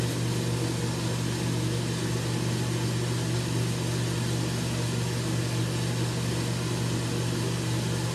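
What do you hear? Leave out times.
A steady low machine hum that does not change.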